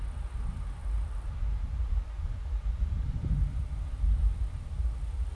Utena, Lithuania, under the viaduct
conventional omni mics plus contact mic